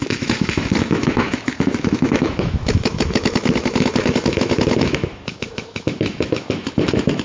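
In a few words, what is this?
paintball marker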